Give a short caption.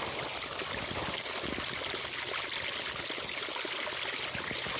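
Irrigation water running steadily along a flooded field furrow, a continuous trickling stream. A couple of brief knocks cut through it.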